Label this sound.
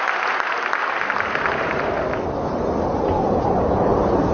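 applause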